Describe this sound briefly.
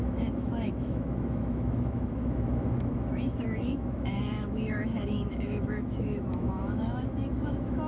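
Steady road and engine noise inside the cabin of a moving car, a constant low rumble, with a woman's voice talking over it at intervals.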